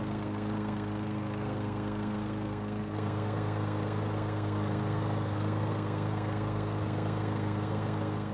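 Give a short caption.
Yard Machines push mower's small single-cylinder engine running steadily at a constant speed just after being pull-started. It is running the way it should after its carburetor was cleaned and refitted. The tone shifts abruptly a few times.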